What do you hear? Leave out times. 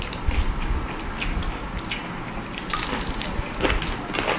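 Close-up eating sounds: quiet chewing, biting and lip smacks, with small crunches and the squish of fingers mixing rice and curry on plates, as scattered soft clicks throughout.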